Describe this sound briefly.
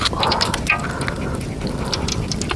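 Fingers picking and breaking open a large eggshell, with small clicks and cracks.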